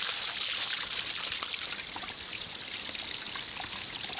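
A steady trickle of water pouring from a spout onto stone, with small splashes as hands wash something in the flow.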